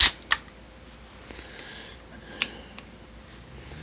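Metal clicks and clacks of a SIG Mosquito .22 pistol's slide and small parts being worked by hand on the frame during reassembly, while the slide is stuck short of going forward. A sharp cluster of clicks comes at the start, then a single click about half a second in and another about two and a half seconds in.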